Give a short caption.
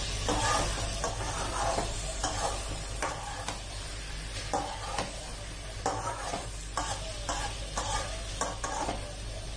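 Chicken and banana-stem curry sizzling in a wok, stirred with a bamboo spatula that scrapes through the food and knocks sharply against the pan a few times.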